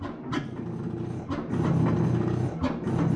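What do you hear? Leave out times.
Vintage Samson vertical twin-cylinder gas engine running, a chuffing engine beat overlaid with sharp mechanical clicks from its valve and ignition gear.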